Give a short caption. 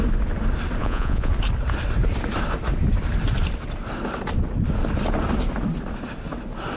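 Mountain bike rolling fast down a dirt singletrack: knobby tyres running over dirt, leaves and roots, with many short knocks and rattles from the bike over the bumps.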